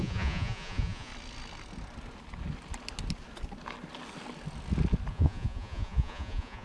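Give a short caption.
Wind rushing over the microphone of a camera on a moving bicycle, with tyre noise from riding a dirt track.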